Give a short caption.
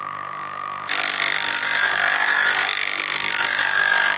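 A motor-driven grinding stone running with a steady hum while a steel chisel is ground on it. There are two brief touches early on.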